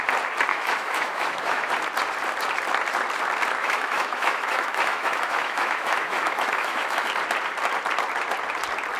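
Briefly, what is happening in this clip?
A crowd of people clapping in sustained applause, a dense, even patter of many hands that keeps going without a break.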